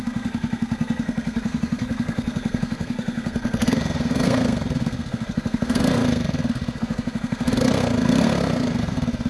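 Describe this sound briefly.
Honda Grom's 125 cc single-cylinder four-stroke engine breathing through an aftermarket AR low-mount exhaust: idling steadily.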